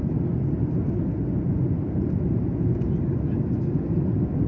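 Steady jet engine and airflow noise inside the cabin of a Boeing 737 airliner in flight, a deep, even drone.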